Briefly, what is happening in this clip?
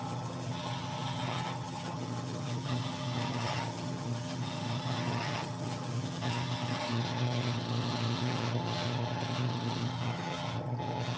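Electric meat mixer running steadily with a low hum, its paddle churning ground black-pork mince in a stainless-steel trough.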